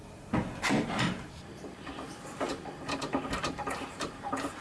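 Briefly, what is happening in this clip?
Blue bar clamp being set against a wooden toy box and tightened on a freshly glued corner joint.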